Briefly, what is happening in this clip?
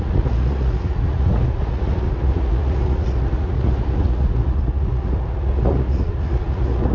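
Wind buffeting the microphone of a bicycle riding at about 26 km/h: a steady low rumble, with a few light knocks.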